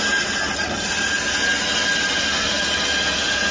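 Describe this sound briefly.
Kyungdong industrial band saw cutting through steel high-pressure pipe, the blade grinding steadily through the metal under coolant. A steady high-pitched whine runs through the cutting noise.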